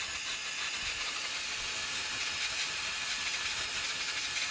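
Nitecore Blower Baby 2 electric air duster running in its optical mode: its fan motor drives a steady, continuous rush of air at a camera lens held close to the nozzle.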